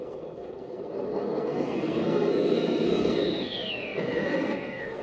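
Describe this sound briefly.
Radio-controlled truck driving: a rough engine-like rumble over a thin electric motor whine that rises, holds.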